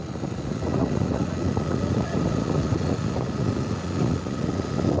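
Wind buffeting the microphone of a camera riding along on a mountain bike, mixed with the rumble of tyres rolling on a dirt road. The noise is steady but fluttering throughout.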